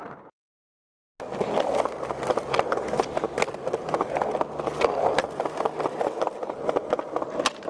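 Sound fades out and cuts to silence for about a second, then skateboard wheels rolling on rough pavement, a steady rumble peppered with many small clicks and knocks.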